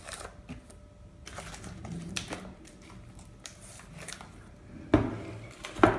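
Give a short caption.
Plastic packaging crinkling and rustling as bags and inflatable air-column wrapping are handled.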